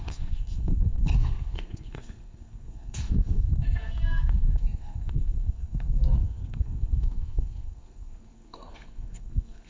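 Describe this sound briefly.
Tennis ball being hit back and forth on an outdoor hard court: a string of sharp pops from racket strikes and ball bounces, with footsteps.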